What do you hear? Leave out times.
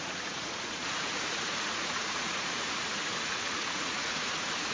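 Steady rushing water.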